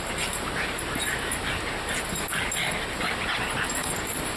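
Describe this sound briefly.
A dachshund and a French bulldog play-wrestling: scattered short dog vocalisations, whimpers and yips, mixed with brief scuffling clicks and knocks at irregular moments.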